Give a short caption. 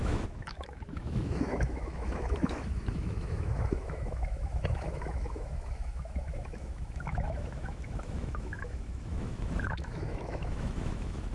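Moving water heard through an underwater camera's housing just below the surface.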